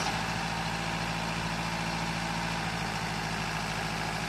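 Boom truck's engine running steadily at a constant speed, powering the hydraulic crane while its boom is raised.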